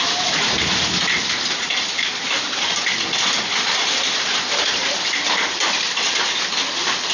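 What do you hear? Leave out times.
Hail and heavy rain coming down, a steady hiss full of dense sharp ticks and clicks as hailstones strike hard surfaces.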